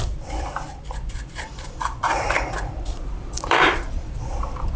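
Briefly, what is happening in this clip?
Scattered clicks, knocks and scrapes of hard plastic copier parts being handled and fitted.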